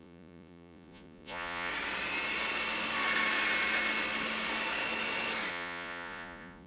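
Small electric motor whirring, most likely a motorized pasta machine rolling the clay and texture sheet. It starts suddenly about one and a half seconds in, runs for about four seconds, then winds down over about a second.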